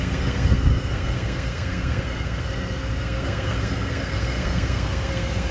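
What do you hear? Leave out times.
Heavy diesel construction machinery running steadily, its engine note swelling and easing with load.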